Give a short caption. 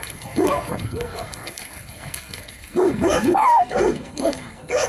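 Several dogs barking, yipping and whining in short, scattered calls.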